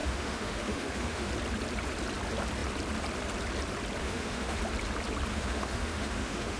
Newry and Mourne, UK - Kilbroney Stream 1
Recorded with a pair of DPA 4060s and a Marantz PMD 661
20 February 2016, ~14:00